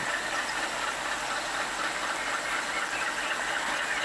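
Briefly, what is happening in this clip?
Twin ALCO WDM-3A diesel locomotives hauling a passenger train, heard from afar as a steady running noise with a fast, light clatter.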